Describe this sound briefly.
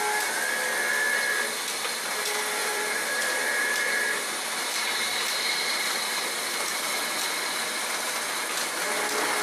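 Model freight train running on its track, a steady rolling noise, with short pitched tones coming and going over it.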